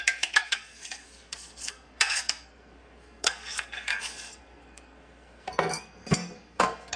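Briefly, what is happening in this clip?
A metal spoon scraping and tapping against a small stainless steel saucepan in rapid clinks and scrapes as thick cream sauce is scraped out into a stainless steel mixing bowl; a few strikes ring briefly.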